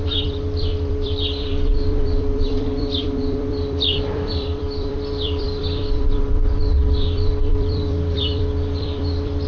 merscheid, barn yard
On a barn yard near a bigger cow shed. The sound of a generator, the moving animals in the shed, swallows flying around and a plane passing the sky.
Merscheid, Scheune
An einer Scheune in der Nähe einer größeren Kuhherde. Das Geräusch von einem Generator, die sich bewegenden Tiere in der Herde, Schwalben fliegen umher und ein Flugzeug überquert den Himmel.
Merscheid, basse-cour
Dans une basse-cour, à proximité d’une étable à vaches. Le bruit d’un générateur, les animaux qui bougent dans l’étable, des hirondelles qui volent un peu partout et un avion qui traverse le ciel.
Project - Klangraum Our - topographic field recordings, sound objects and social ambiences